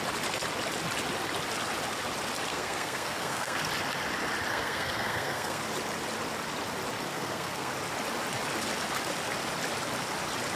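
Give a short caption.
Shallow floodwater running steadily over stones, with a few brief splashes from rubber boots wading through it.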